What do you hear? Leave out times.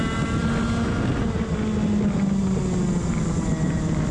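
Rotax 125cc single-cylinder two-stroke kart engine heard onboard at racing speed, its pitch rising long and high under throttle and dropping away as the kart slows for corners, over and over.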